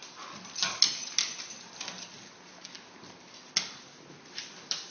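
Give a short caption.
Dogs play-fighting: scattered clicks and scuffles, with a few brief dog whines.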